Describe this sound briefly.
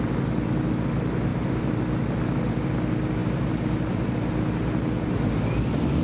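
Avro Shackleton's Rolls-Royce Griffon V12 piston engines running at ground idle, driving contra-rotating propellers, with a steady drone.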